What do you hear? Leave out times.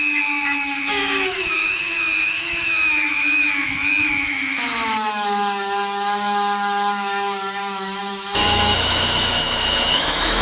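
Handheld rotary tool spinning a small abrasive sanding drum against the steel of a knife blade's hooked tip: a high motor whine that wavers and sinks in pitch as it bears on the metal.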